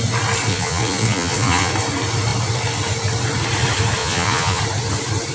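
Spaghetti being tossed and mixed into tomato sauce in a pan with a spatula and fork, faint against a steady rushing noise with a low hum underneath.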